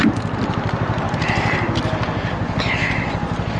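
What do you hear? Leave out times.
An engine idling steadily nearby, a low, even pulse under faint distant voices.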